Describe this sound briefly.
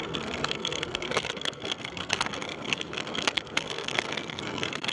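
Wind rushing over the microphone of a camera carried on a moving bicycle: a loud, steady, buffeting rumble and hiss with no clear tone.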